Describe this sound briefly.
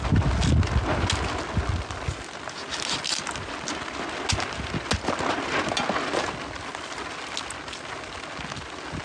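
Machete chopping a goat head on a wooden chopping block.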